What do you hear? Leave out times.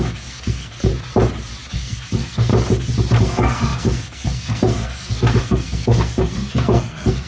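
A hand-held buffing pad rubbed back and forth over a waxed pine tabletop, a quick run of scuffing strokes.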